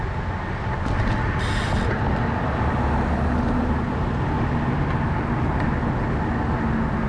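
Steady wind and road rumble picked up by a bicycle-mounted camera while riding on a city street past traffic. Two short high beeps right at the start.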